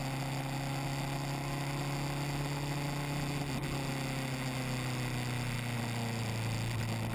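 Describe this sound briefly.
600 cc sport motorcycle engine running continuously, its pitch falling slowly and steadily throughout as the revs come down, over a steady rushing hiss.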